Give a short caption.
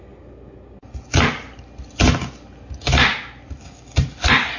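Kitchen knife cutting vegetables on a wooden cutting board.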